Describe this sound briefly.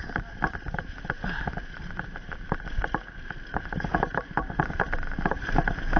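Mountain bike clattering down a dirt trail: rapid irregular clicks and knocks from the frame, chain and tyres on the rough ground, over a steady high buzz.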